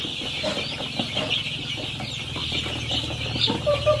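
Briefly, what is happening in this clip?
Massed peeping of hundreds of young chicks: a dense, continuous chorus of short, high cheeps.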